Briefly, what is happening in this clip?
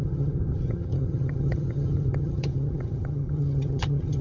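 Steady low rumble of a car's engine and road noise heard from inside the cabin while driving, with a few scattered light clicks.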